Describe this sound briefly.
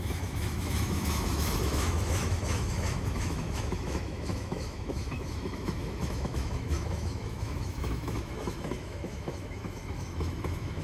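Freight train of container and tank-container wagons passing close by: a loud, steady rumble of wheels on the rails with a constant clatter of rail joints.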